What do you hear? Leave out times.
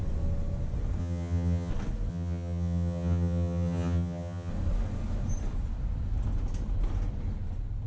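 1982 Chevy Blue Bird school bus's 366 V8 engine and road noise heard from the driver's seat while driving, with scattered rattles and clicks from the body.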